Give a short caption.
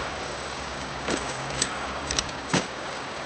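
Steady hiss of rain.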